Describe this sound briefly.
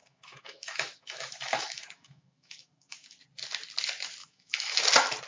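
Rustling, crinkling and tearing of a trading-card box and its packaging being opened by hand, in irregular bursts with short pauses.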